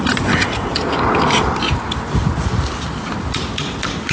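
Small handling sounds of a gate's photoelectric beam unit being taken apart: light scraping, then near the end a run of sharp clicks, about four a second, as the plastic housing and circuit board are worked loose.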